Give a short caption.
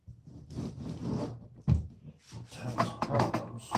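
Handling noise: irregular rustling, scraping and clicking.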